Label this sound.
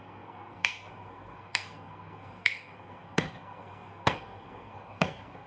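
finger snap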